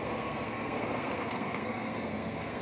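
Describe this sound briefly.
Miniature ride-on train running along its track, heard from an open passenger car.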